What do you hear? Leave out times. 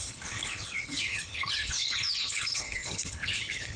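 Water poured from a plastic jug trickling, splashing and dripping off a hanging skinned carcass as it is rinsed, with birds chirping.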